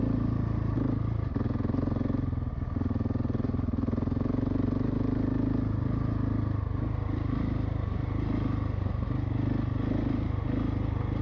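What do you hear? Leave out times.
Single-cylinder dual-sport motorcycle engine running steadily while being ridden, its note holding fairly even with small changes.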